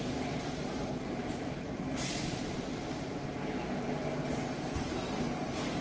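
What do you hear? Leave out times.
Vertical form-fill-seal packing machine for solid-and-liquid food running with a steady mechanical drone.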